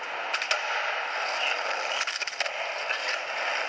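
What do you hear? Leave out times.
Skateboard wheels rolling on concrete.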